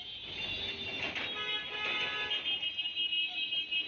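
Vehicle horns tooting repeatedly in busy road traffic over a steady traffic noise, with a loud toot right at the start.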